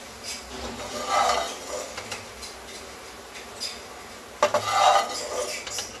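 Metal slotted spoon scraping and knocking against a non-stick kadhai as fried kababs are lifted out. There are two bouts of scraping, about a second in and again near four and a half seconds in, the second beginning with a sharp knock.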